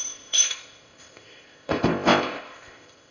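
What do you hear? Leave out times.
Metal-on-metal clinks as the oil pump is worked against the engine block.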